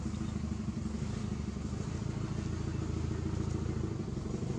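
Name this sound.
engine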